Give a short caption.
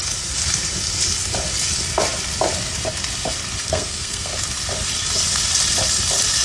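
Diced onion and sliced peppers sizzling steadily in olive oil in a black steel pan over a wood fire, with a few sharp pops.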